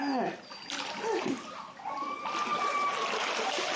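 Water splashing and sloshing as people move through shallow sea water, getting louder about halfway through, with faint voices at the start.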